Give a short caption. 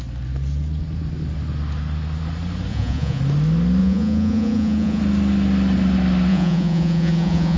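Vehicle engines revving hard under load as a Jeep tows a stuck box truck through deep snow with a recovery strap, wheels spinning.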